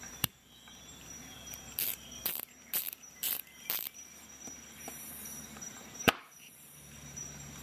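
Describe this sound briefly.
Small steel tool parts being handled and fitted together: scattered sharp metal clicks and clinks of hex bits, an extension bar and a small ratchet.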